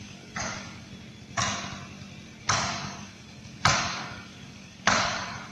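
Five sharp blows about a second apart, each louder than the last and ringing out briefly: a felling wedge being hammered into a tree's cut to tip it over.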